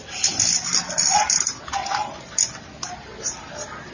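Cockatiel pecking at seeds on newspaper: a series of light, quick clicks and taps from its beak, coming in irregular clusters.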